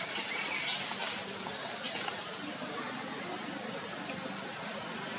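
Outdoor forest ambience: insects keep up a steady high-pitched drone, with a couple of faint clicks.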